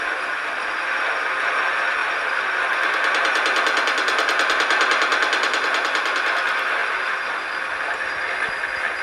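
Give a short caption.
Precision Matthews PM-1127 metal lathe running while the cutting tool takes an interrupted cut on the uneven points of an off-centre scrap piece, a rapid rhythmic clatter as the tool strikes the work each revolution.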